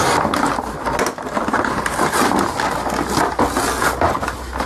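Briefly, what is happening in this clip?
A scale model truck's clear plastic blister pack being handled and opened by hand: irregular crinkling and crackling of stiff plastic, with many sharp clicks.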